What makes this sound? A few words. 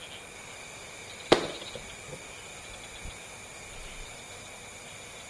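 scooter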